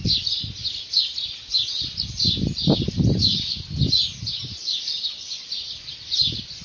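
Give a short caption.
A large flock of small birds chattering all at once in a tree: a dense, unbroken stream of quick high chirps.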